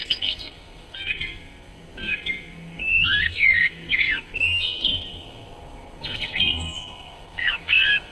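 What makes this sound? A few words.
songbird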